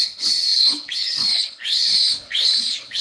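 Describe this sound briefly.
Newborn piglet squealing.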